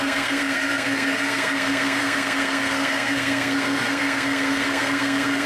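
Exhaust-manifold airflow test bench's blower running steadily, a constant tone over a rush of air, drawing air through a stock Caterpillar exhaust manifold set at 28 inches of water test pressure.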